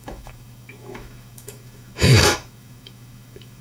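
A man's single short sigh, a breath out into a close microphone, a little past the middle; a few faint clicks come before and after it over near silence.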